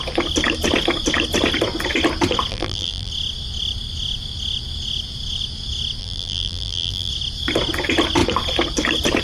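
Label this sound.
electric motor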